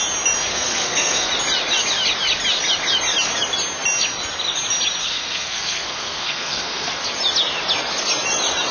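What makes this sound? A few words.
wind chime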